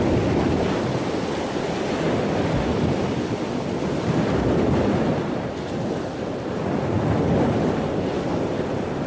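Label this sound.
ocean waves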